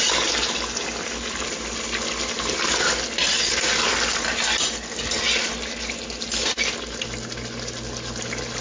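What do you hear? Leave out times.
Goat meat and spices cooking in an open stainless pressure cooker pot: bubbling and sizzling, with a spatula stirring and knocking against the pot in irregular clicks and scrapes.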